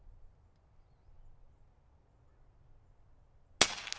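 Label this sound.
air rifle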